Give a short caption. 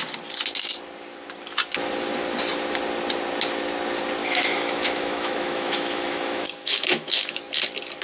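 A hand ratchet driver clicking as it turns screws out of a metal drill body. It goes in several runs of rapid clicks with short pauses between them.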